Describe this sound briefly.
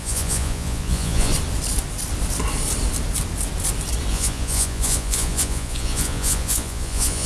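Small wooden stick scraping and dabbing resin glue onto a broken ammonite shell and its rock negative.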